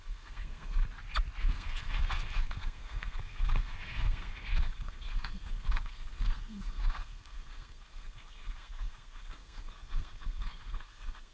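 Horse's hooves striking arena sand in an irregular gait, heard from the saddle, louder in the first half. A steady low rumble sits on the microphone under the hoofbeats.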